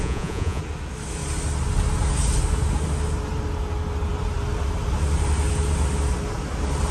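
Truck running on the road: a steady low engine rumble with road noise, with brief swells of rushing hiss near the start, about two and a half seconds in, and near the end.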